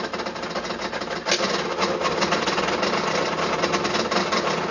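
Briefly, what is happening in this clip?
Decent Espresso DE1 XL espresso machine's vibratory pump buzzing steadily while it wets the puck before any coffee flows.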